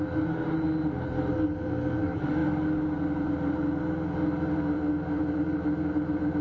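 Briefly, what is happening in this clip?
Syma X8C quadcopter's motors and propellers whining steadily, heard up close from a camera mounted on the drone's own frame.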